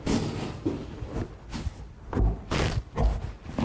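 Oak rail being pressed down onto the glued tenons of a stool's legs by hand: a short rubbing of wood on wood, then a few dull knocks in the second half as the mortise-and-tenon joints seat.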